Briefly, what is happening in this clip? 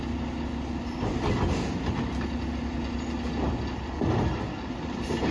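Garbage truck working unseen.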